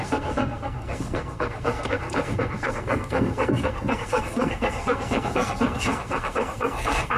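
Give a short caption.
A mother dog panting steadily in quick, even breaths while her puppies nurse.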